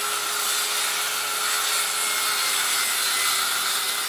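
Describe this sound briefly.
A few sharp hammer knocks.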